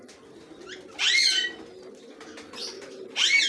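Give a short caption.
A flock of domestic pigeons cooing in a constant low murmur, with wings flapping now and then.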